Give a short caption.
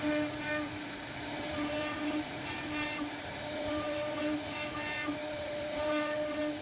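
CNC router spindle running as its bit carves a relief pattern into wood: a steady whine over cutting noise, growing louder and softer from moment to moment.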